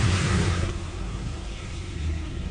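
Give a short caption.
Laserwash G5 touchless car wash heard from inside the car.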